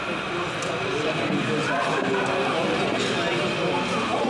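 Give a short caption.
Indistinct chatter of many voices.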